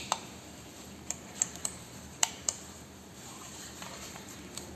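Light plastic clicks and taps from a Genius Cam Mouse, a wired USB mouse, being handled and pressed in gloved hands. The clicks come irregularly: a pair just after the start, several in the middle and a couple near the end.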